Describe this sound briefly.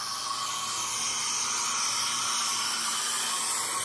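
Small pickup truck heavily loaded with logs climbing a steep grade, its engine working hard under load with a whining, hissing note. It grows steadily louder as it draws close and passes.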